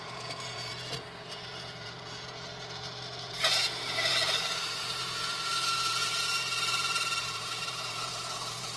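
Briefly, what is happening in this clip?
Benchtop bandsaw running, its blade cutting through a 5/4 PVC trim board. A steady motor hum runs underneath, and the cutting noise drops out briefly a few times as the board is repositioned between cuts.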